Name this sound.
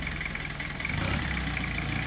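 diesel engine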